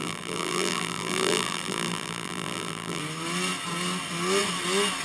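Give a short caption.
Snowmobile engine running under throttle, its pitch rising and falling as the rider speeds up and eases off.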